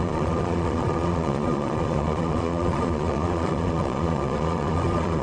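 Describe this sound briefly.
Cessna 208 Caravan's Pratt & Whitney PT6A turboprop engine and propeller running at low taxi power, heard from inside the cockpit. A steady drone with a constant hum that does not change.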